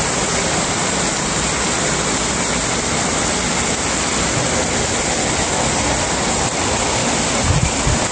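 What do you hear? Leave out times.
Heavy rain pouring down steadily, with a thick stream of runoff from the roof edge splashing into a brimming barrel close by.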